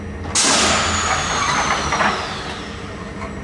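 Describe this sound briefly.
Robot-mounted pneumatic nailers firing three sharp shots into a wooden frame.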